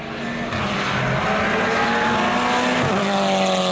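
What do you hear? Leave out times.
Lynk & Co 03 TCR touring cars' turbocharged four-cylinder engines racing past, the pitch climbing and dropping again and again as they shift up and down through the gears.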